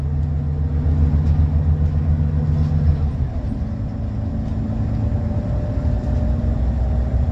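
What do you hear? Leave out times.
Onboard sound of a Scania L94UB bus under way: the low running note of its nine-litre five-cylinder diesel rises and drops back several times as it pulls along.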